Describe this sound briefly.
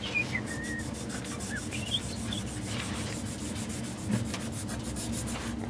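Wadding of Nevr-Dull cotton metal polish rubbed back and forth over a ribbed engine valve cover, a steady rubbing to polish off the oxidation.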